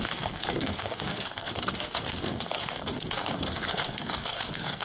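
Horses galloping over dry stubble: a rapid, irregular run of hoof strikes from the ridden horse and others close alongside, heard from the rider's helmet.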